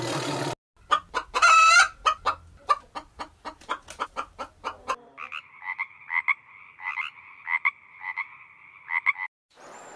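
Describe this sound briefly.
A string of animal sounds.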